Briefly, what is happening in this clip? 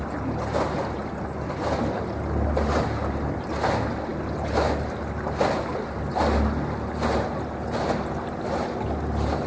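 Electric boat under way with a steady low rumble of water and wind on the microphone.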